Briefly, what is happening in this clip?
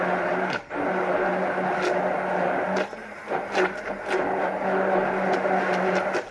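Electric blender puréeing cooked onions and cooking liquid into soup.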